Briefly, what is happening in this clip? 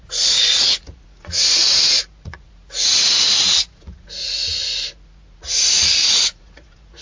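Barn owl chicks giving their hissing, snore-like begging calls.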